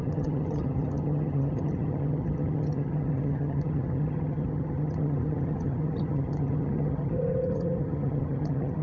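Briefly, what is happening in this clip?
Airbus A319 cabin noise heard from a window seat beside the wing engine: a steady, low rush of engine and airflow in flight.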